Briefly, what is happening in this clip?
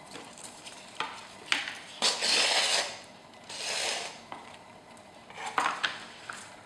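Waxed linen thread being pulled through the punched holes of a paper signature and card cover, with paper rustling and small taps of handling.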